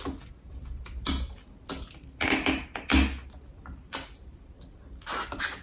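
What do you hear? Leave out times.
Braised crab shell cracking and crunching as it is broken apart by hand and eaten.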